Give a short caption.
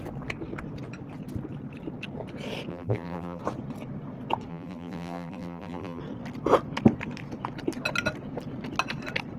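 Two people eating paratha and potato curry by hand: chewing and biting, with many scattered small clicks and taps of fingers and a spoon on bowls, over a steady low hum.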